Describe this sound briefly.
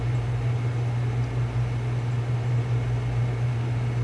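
A steady low machine hum with an even hiss over it, like a small fan or other equipment running.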